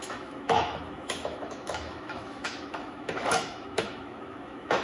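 Irregular plastic clicks and knocks from handling a hand-pump oil extractor's canister, pump head and hose, about six in all, the loudest about 0.5 s in.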